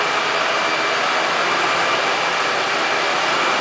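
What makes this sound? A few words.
noise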